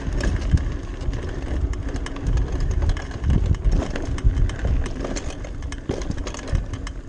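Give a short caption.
Giant Talon 3 29er hardtail mountain bike ridden along a dirt and leaf trail: tyres rolling over the ground, with constant small rattles and clicks from the chain and bike and repeated low thumps as it goes over bumps.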